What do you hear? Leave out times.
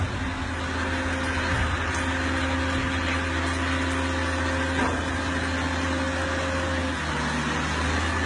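Diesel engine of a truck-mounted crane running steadily, a deep drone.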